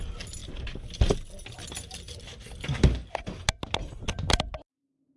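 Keys jangling and clicking at a door lock, with knocks and rumble from rough handling of the camera. Several sharp clicks come in quick succession near the end. The sound then cuts off suddenly about four and a half seconds in.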